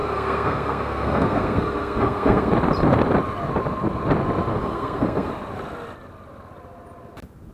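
Motorcycle engine running as it is ridden along a street, with wind noise on the microphone; the sound drops away sharply about five and a half seconds in as the bike comes to a stop.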